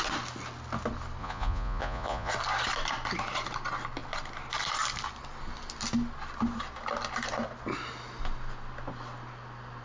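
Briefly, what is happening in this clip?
Trading card pack wrapping and cardboard box being handled and torn open: irregular crinkling and tearing with scattered sharp clicks and taps.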